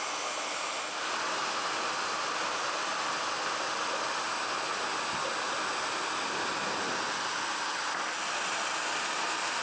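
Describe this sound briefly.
Heat gun blowing hot air at a computer motherboard to soften its solder so the components can be pulled off.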